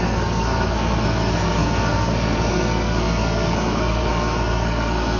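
A running motor holding a steady hum: several constant tones over a hiss, unchanging throughout.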